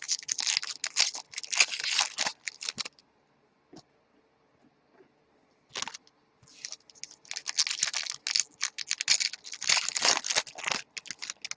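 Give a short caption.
Baseball trading cards being flicked through one after another in the hand: a crisp, rapid clicking rustle of card edges, in three spells with short pauses between.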